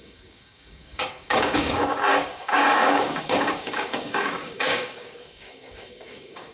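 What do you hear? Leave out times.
Ghee-brushed paratha frying on a hot tawa, sizzling.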